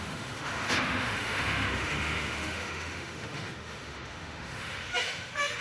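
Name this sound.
vehicle horn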